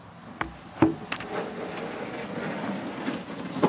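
Handling noise close to the microphone: a few sharp knocks about half a second and a second in, then a steady rubbing scrape, with another knock near the end.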